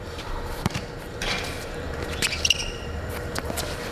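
Basketball bouncing a few times on an outdoor court as a player dribbles. The bounces are sparse, one near the start, one a little under a second in and several near the end as the player drives. Between them comes a stretch of scuffing hiss.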